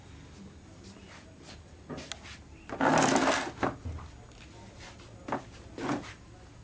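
Handling noises: a loud rustle about three seconds in, with a few shorter knocks and clatters around it, as the warp threads and their wooden bars are moved.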